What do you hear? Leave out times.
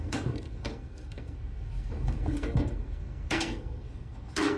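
Plastic tabs and frame of a microwave oven door clicking and snapping as they are pried and pulled apart, a few separate sharp clicks.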